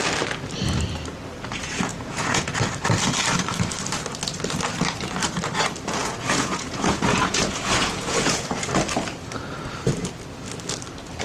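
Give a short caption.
Plastic and cardboard parcel packaging crinkling and rustling as it is opened by hand, in irregular stretches of many short sharp crackles.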